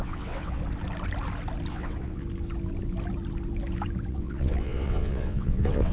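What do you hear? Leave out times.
Small sea waves lapping and splashing at the shore in quick, uneven washes, over a low steady rumble and a faint steady hum.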